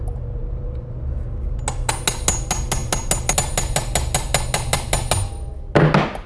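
A small hammer taps a steel pin punch to drive out the accelerator pump lever pin on a Rochester Quadrajet carburetor. There are about twenty quick, even, ringing metallic taps, roughly six a second, starting about one and a half seconds in. A single heavier knock follows about five and a half seconds in.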